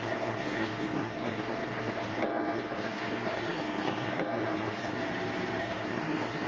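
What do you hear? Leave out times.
Betts-Bridgeford big-bore lathe running under power, its geared headstock and drive giving a steady mechanical hum with a few steady tones.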